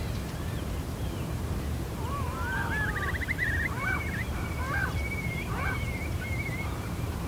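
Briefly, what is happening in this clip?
Water lapping over a steady low rumble.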